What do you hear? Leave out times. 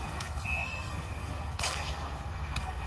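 Fireworks going off.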